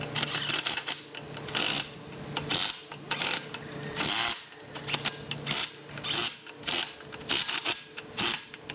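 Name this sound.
ratchet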